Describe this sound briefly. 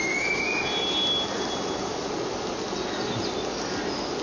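Low, steady sizzle of chopped onion and boiled potato cooking in oil in a nonstick frying pan.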